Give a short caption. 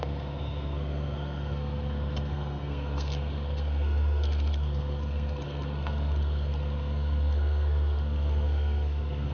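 A motor or engine running steadily with a low hum.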